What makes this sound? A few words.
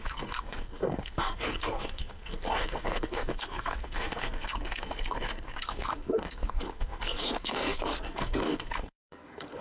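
chewing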